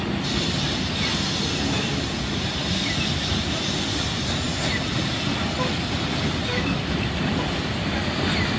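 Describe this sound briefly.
Freight train of covered hopper cars rolling past, a steady rumble of steel wheels on rail.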